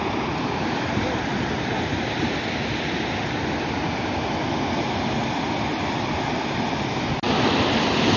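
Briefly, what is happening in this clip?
Muddy floodwater rushing down a river in spate after a flash flood: a steady, churning water noise.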